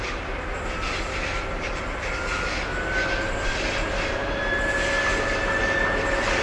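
Two TEP70-series diesel locomotives hauling a passenger train, engines working with exhaust smoke, growing steadily louder as the train approaches. A thin high whine rises slowly in pitch through the passage, over light clicking from the wheels early on.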